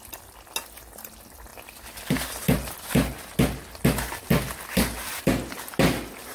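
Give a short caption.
A metal fork clinking and tapping against the side of a pot of fish in curry gravy while basting.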